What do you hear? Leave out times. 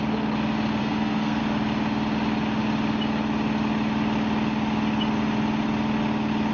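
Fire engine's diesel engine running steadily, a constant drone that holds one pitch throughout.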